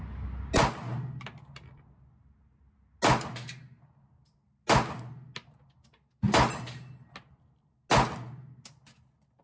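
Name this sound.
pistol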